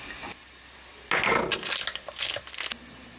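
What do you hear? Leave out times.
Kitchenware being handled: dishes and utensils clinking and knocking.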